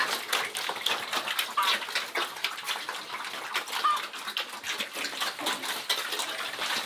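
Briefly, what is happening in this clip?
Running water splashing steadily.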